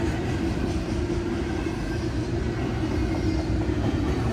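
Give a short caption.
A Norfolk Southern intermodal freight train rolling steadily past, its wheels clattering on the rails.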